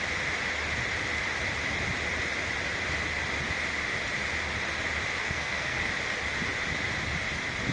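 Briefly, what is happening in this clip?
Steady rushing noise of heavy rain and wind with a low rumble underneath, as heard on a moving train.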